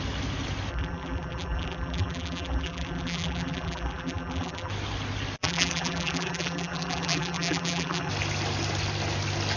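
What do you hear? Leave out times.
Water pouring and trickling from bowl to bowl in a three-tier cascade fountain, over a steady low hum.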